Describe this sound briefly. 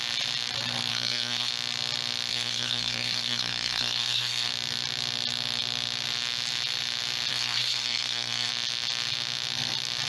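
TIG welding arc buzzing steadily while a crack in a two-stroke dirt bike's engine case half is welded.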